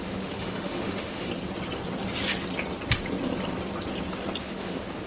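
Steady background hiss with a low hum, a brief soft rustle about two and a half seconds in and a single light click just after.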